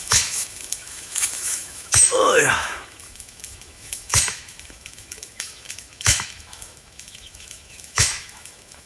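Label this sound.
sledgehammer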